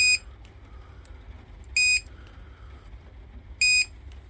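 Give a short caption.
Battery spot welder beeping.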